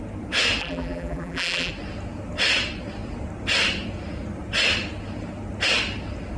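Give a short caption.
Kapalabhati breathing.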